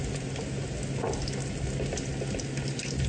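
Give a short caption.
Flour-coated chicken drumsticks frying in hot oil in an electric multi-cooker pot.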